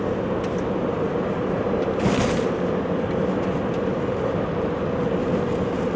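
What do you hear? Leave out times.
Car driving on a gravel road, heard from inside: steady tyre and engine noise with a low hum, and scattered short clicks and knocks.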